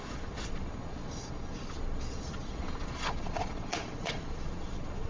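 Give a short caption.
Hands handling a small plastic folding camping lantern: light rustling and handling noise.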